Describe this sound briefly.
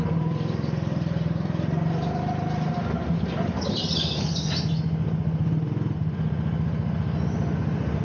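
Go-kart engine heard from onboard while lapping, its pitch rising and falling as the throttle opens and closes through the corners.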